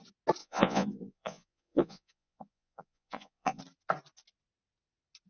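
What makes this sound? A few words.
stirring spoon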